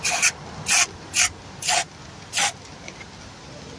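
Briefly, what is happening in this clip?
Aerosol spray-paint can hissing.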